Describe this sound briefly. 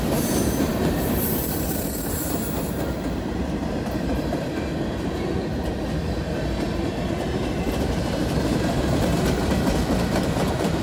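Freight train cars rolling past close by.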